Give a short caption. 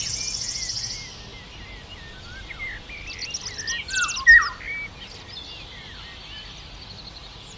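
Small birds chirping and calling.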